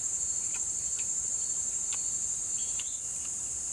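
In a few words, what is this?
insects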